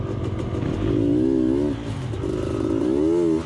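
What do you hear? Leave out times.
Enduro dirt bike engine heard close up, ridden off-road.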